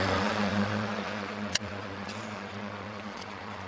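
A vehicle engine running with a steady low hum over background noise, with one sharp click just under two seconds in.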